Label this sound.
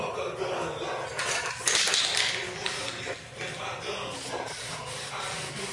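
spray can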